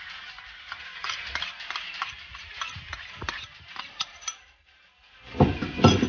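A spoon scraping tomato paste out of a small bowl onto raw sturgeon pieces in a plastic bowl: a run of light scrapes and clicks, then a louder burst of scraping and knocking about five and a half seconds in.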